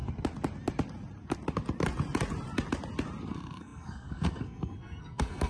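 Aerial fireworks bursting in rapid, irregular bangs, several a second at first, thinning out in the middle, then a quick cluster of bangs near the end.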